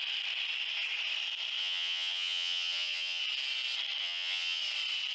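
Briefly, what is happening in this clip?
Electric angle grinder running steadily with a high whine, its disc grinding on steel clamped in a vise.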